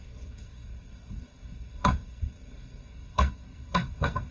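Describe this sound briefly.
Light handling sounds while making a peanut butter sandwich: about six scattered short taps and scrapes over a faint low hum.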